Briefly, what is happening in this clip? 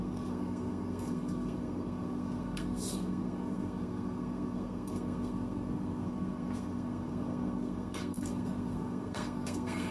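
Spoons and forks clinking now and then against a soup bowl and plates, with wet slurping and chewing of noodle soup, over a steady hum in the room.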